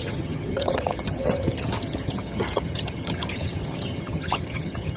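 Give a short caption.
Live fish flapping and slapping against wet mud inside a cast net, with the nylon mesh rustling as it is handled: irregular wet slaps and crackles throughout.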